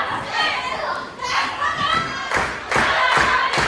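Several heavy thuds on a wrestling ring's canvas in the second half, among high-pitched shouting voices.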